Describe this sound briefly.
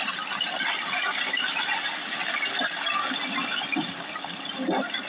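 Hyundai 210 excavator bucket digging into a pile of broken quarry rock. Stones scrape and clatter with a dense crackle, broken by a few heavier knocks.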